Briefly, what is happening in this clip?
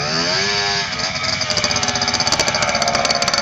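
Classic trials motorcycle engine revving in repeated throttle blips as the bike climbs over rocks.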